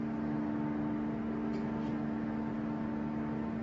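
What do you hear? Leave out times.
Hydraulic open-die forging press running with a steady hum and a constant low tone, as it squeezes a red-hot steel billet.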